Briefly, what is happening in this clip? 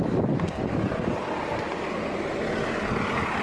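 Street traffic: a motor vehicle passing by.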